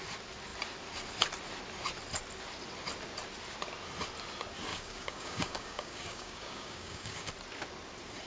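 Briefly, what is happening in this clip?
Schrade Frontier SCHF42D knife shaving curls off a dry softwood spatula blank: a run of short, irregular scraping cuts with a few sharper snaps, over a steady background hiss.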